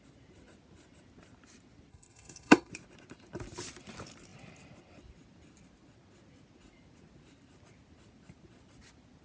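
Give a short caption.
Pencil point scratching faintly on paper in short sketching strokes.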